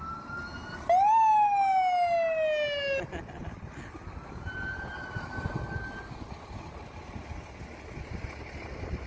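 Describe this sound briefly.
Emergency vehicle sirens passing.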